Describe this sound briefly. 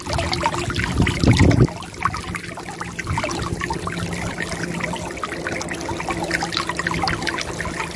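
Shallow stream trickling and splashing over stones in a continuous flow of small gurgles and drips.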